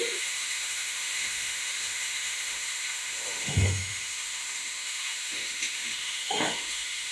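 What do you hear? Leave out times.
Onion-tomato masala sizzling in oil in an aluminium karahi.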